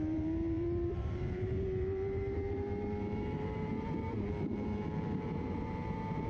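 Kawasaki ZXR400's four-cylinder 400 cc engine running at high revs under acceleration, its pitch climbing slowly and steadily, over a constant rush of wind noise.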